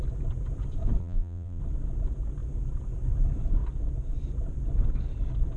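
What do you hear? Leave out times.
Off-road vehicle driving on a dirt mountain road: a steady low rumble of engine and tyres, with wind buffeting the action camera's microphone.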